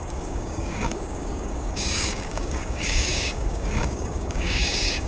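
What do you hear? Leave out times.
Fly line being stripped in by hand during a retrieve: a short hiss as the line slides through the fingers and rod guides with each pull, about five pulls at uneven intervals.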